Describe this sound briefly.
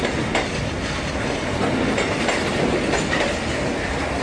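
A train rolling past close by: a steady rumble of wheels on rails with irregular clicks over the rail joints.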